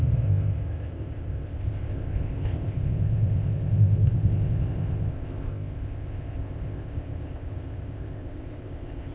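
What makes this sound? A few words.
truck engine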